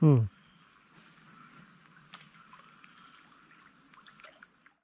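Steady, high-pitched drone of forest insects that cuts off near the end. About a quarter second in, one short loud sound slides sharply down in pitch.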